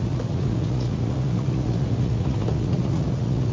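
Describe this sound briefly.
Rain falling steadily during a thunderstorm, with scattered drops ticking sharply, over a steady low hum.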